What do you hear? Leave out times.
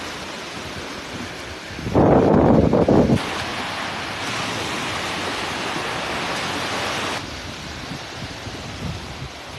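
Small surf breaking and washing up a sandy beach, with wind buffeting the phone's microphone.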